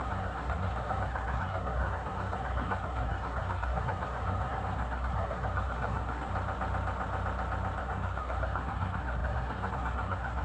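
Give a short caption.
Detroit Diesel 8V-71 two-stroke V8 diesel bus engine idling steadily.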